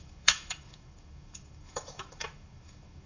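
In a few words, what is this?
screwdriver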